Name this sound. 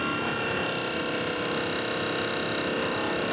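massage gun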